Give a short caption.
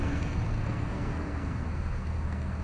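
Vespa GTS scooter's single-cylinder four-stroke engine running at low speed in slow traffic, with wind noise on the microphone and surrounding road traffic.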